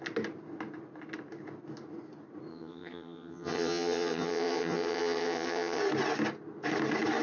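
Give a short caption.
Small clicks from handling screws and window fittings.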